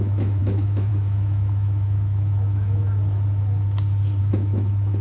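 Clay pot of minced-pork soup simmering, with soft bubbling under a steady low electrical hum. A light click comes about four seconds in.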